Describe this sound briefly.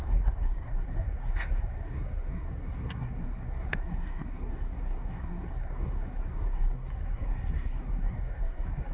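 Road and engine noise inside a moving Chevrolet's cab: a steady low rumble with a few faint clicks and rattles.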